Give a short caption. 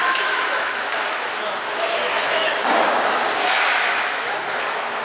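Ice hockey game in an echoing arena: scattered sharp knocks and slams from sticks and the puck striking the boards, over spectators' voices.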